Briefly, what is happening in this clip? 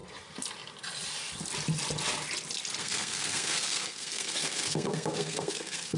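Tap water running into a kitchen sink and splashing over root vegetables (rutabaga, parsnips, carrots) as they are rinsed.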